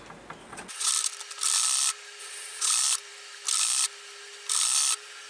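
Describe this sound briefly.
Usha sewing machine stitching in about nine short runs with brief pauses between them.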